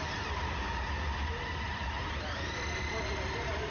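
Police motorcycle engines running as the bikes pull slowly out of the lot, over a steady low rumble, with a rising pitch about two and a half seconds in.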